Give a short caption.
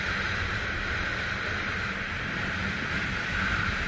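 Telemark skis running fast on groomed snow, a steady hiss, while wind rumbles and buffets across the camera microphone.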